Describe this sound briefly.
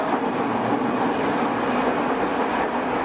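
JR East E217 series electric train running, with steady wheel-and-rail noise.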